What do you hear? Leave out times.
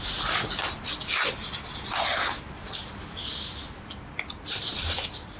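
A sheet of paper being folded and its crease pressed and rubbed by hand.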